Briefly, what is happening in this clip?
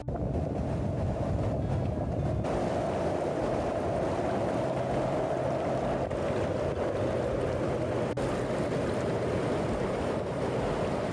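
Brown floodwater of a swollen river rushing and churning over rapids, a loud, steady rush of water.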